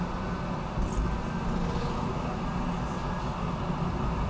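HTM GTL8 articulated tram heard from inside, running along the track with a steady low running noise.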